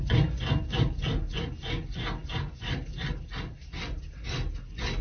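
Iron pipe tee being screwed by hand onto the threaded end of a steam pipe, the metal threads rasping in short, even strokes about four times a second.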